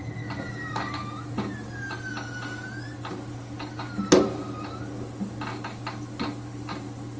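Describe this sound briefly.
Distant fireworks going off.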